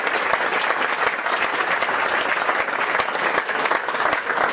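Theatre audience applauding, many hands clapping steadily.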